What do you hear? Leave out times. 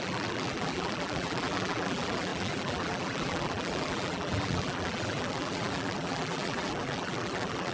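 Steady rushing roar of the waterfall inside Smoo Cave, where the burn plunges into the cave's inner chamber.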